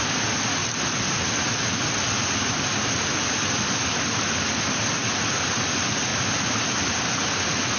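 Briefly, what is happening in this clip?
Rushing stream water: a steady, even hiss that does not change.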